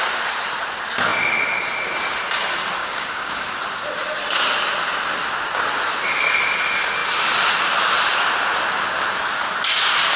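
Ice hockey practice: skates hissing and scraping on the ice with a handful of sharp cracks of sticks striking pucks and pucks hitting the boards, the loudest about four and a half and nine and a half seconds in.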